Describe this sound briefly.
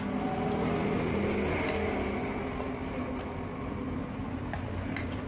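Eating sounds from a person biting and chewing fried chicken wings by hand.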